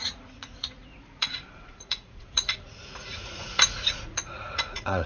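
Metal spoon clinking and scraping against a small ceramic bowl of sambal in a series of scattered sharp clicks, along with eating sounds. Near the end a voice starts a drawn-out hum.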